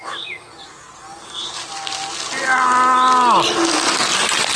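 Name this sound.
electric scooter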